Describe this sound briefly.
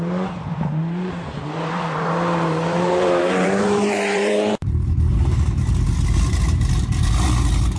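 Mitsubishi Lancer Evolution IX's turbocharged four-cylinder revving while drifting, its note rising and falling.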